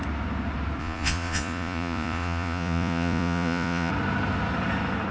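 Steady low mechanical hum with two light clicks close together about a second in. It fades out at the very end.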